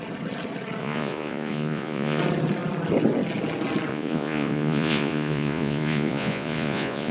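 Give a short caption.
Stearman biplane's radial engine and propeller droning steadily overhead during a fly-by, its pitch drifting as it passes.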